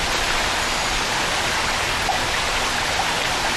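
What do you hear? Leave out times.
A shallow creek running over a riffle: a steady rush of moving water.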